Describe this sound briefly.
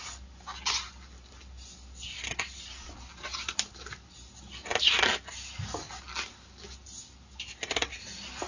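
Pages of a large photobook being turned by hand.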